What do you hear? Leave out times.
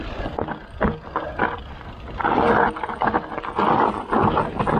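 Ragley Big Wig 29er mountain bike riding fast down a dirt trail: tyre rumble with constant rattling and knocking as the bike goes over bumps and roots, and rushing noise that comes and goes in loud surges.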